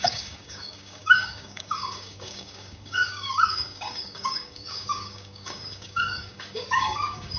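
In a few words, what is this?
dog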